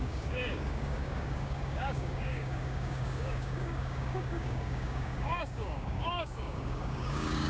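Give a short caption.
Car running at highway speed with the window down: loud wind and road noise over a steady low engine hum.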